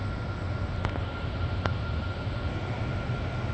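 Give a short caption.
Steady low hum of a large indoor exhibit hall.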